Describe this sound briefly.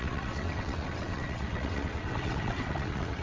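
Heavy diesel engine running steadily. Late on the sound breaks off briefly.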